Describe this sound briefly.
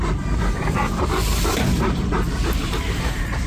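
Bernese Mountain Dog panting steadily with its mouth open, a quick, even run of breaths.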